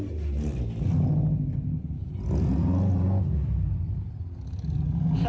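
A car engine revs hard three times in quick surges as the car pulls away. A high wavering sound comes in near the end.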